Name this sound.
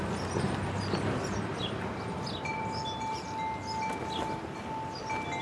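wind chime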